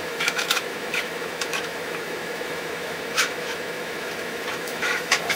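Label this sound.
room tone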